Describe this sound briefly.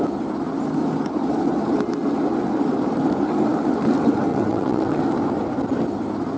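Steady rumble of a 7¼ in gauge miniature railway train running along its track, heard from on board.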